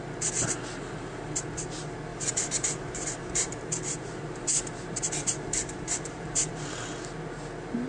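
Sharpie permanent marker writing on paper: many short, faint scratchy strokes of the felt tip across the sheet, irregularly spaced, as letters and symbols are written.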